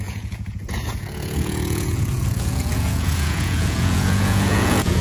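Quad bike (ATV) engines revving hard, the pitch climbing as they accelerate, with the hiss of tyres throwing snow.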